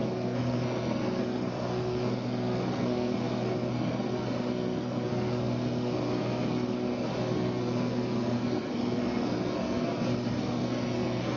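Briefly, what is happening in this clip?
Cessna 402B's twin piston engines and propellers heard from inside the cabin.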